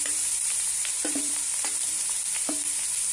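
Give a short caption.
Butter and olive oil sizzling in a pot as pressed potato is scraped into it from a metal bowl. A dozen or so irregular light knocks, each with a short low ring, come from the utensil and bowl striking the pot.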